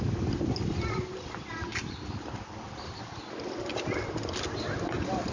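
Street ambience heard while walking: footsteps on the pavement, faint voices and a few short bird chirps, with one sharp click about five seconds in.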